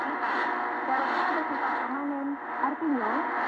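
Shortwave AM broadcast received on an ATS-20+ receiver: a voice speaking, narrow-band and muffled, over a steady hiss of static.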